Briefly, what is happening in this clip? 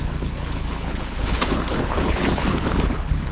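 Ford Bronco's engine running low and steady as the SUV crawls over a rutted dirt trail.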